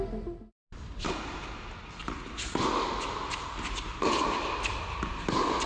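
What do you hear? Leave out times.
Tennis rally on an indoor court.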